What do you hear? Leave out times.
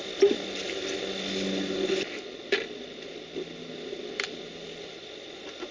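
Handling sounds at a raised strawberry bed as the hinged wooden lid covered in chicken wire is lowered.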